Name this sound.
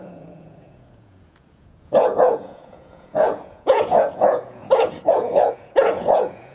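dog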